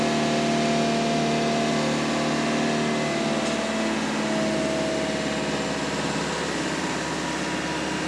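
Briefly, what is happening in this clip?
A crane's diesel engine running steadily.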